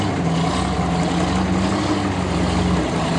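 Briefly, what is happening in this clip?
Antique heavy truck engine running close by as the truck moves slowly off.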